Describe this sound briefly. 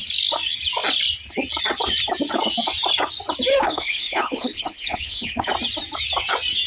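A flock of domestic chickens feeding: a constant chorus of high peeping from chicks, with hens clucking here and there.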